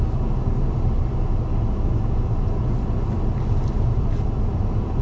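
Steady low rumble of car noise heard from inside the cabin.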